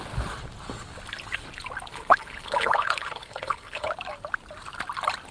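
Water splashing and dripping in an ice-fishing hole as a cusk is released into it and a hand moves in the slushy water. A quick patter of drips and gurgles starts about one and a half seconds in and fades shortly before the end.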